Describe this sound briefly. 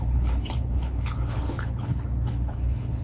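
Close-miked chewing of a man eating by hand: many short, wet clicks and smacks of the mouth, over a steady low hum.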